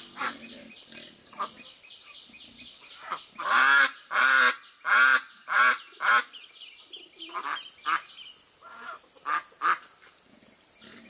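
A flock of white domestic ducks quacking, with a run of about six loud quacks in quick succession about three seconds in and scattered quieter quacks before and after.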